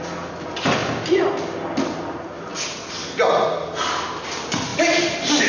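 Practice staffs knocking together and striking during sparring: several sharp, irregular knocks and thuds, with brief shouts and voices in a large hall.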